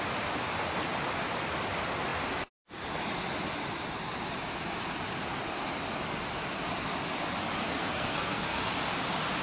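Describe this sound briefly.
Small forest creek rushing steadily as it cascades over mossy rocks.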